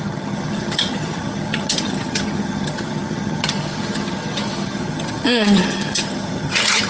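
Mouth sounds of someone eating a chili-coated lollipop: a few wet lip smacks, then a short hum of enjoyment, falling in pitch, about five and a half seconds in. Near the end come quick crackly smacking and crinkling clicks from the candy and its plastic bag.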